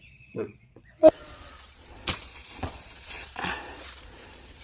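A sharp click about a second in, then dry leaves and twigs rustling and crackling as leafy branches are pulled and bent, with several sharp snaps.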